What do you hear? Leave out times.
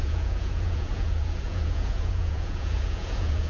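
Motorboat under way, with wind buffeting the microphone: a loud, steady low rumble that pulses unevenly, over a faint rush of water.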